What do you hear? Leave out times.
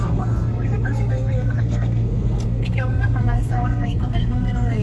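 Steady low drone of a car's engine and road noise heard from inside the cabin while driving, with voices talking over it at times.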